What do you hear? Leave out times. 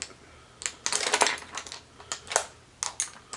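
Irregular light clicks, taps and rattles of makeup products and tools being picked up and handled.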